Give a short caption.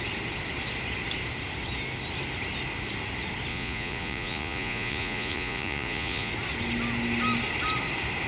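Steady outdoor chorus of insects, a continuous high-pitched trill.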